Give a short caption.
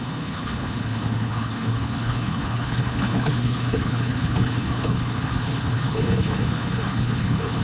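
Mac Pro cooling fans heard from inside the case, spinning up.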